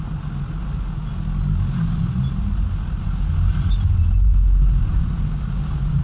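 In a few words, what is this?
background rumble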